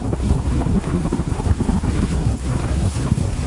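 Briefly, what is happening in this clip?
Heavy wind buffeting the microphone of a small boat under way, over the rush and splash of water along the hull.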